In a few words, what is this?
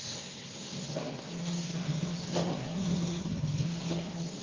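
blackboard eraser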